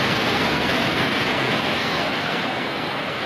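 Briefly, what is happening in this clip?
Surf.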